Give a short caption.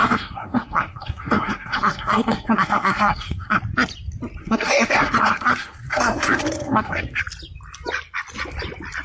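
A flock of domestic ducks quacking in short, irregular calls, many birds overlapping.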